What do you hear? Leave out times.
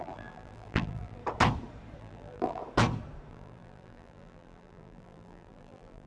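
Padel rally.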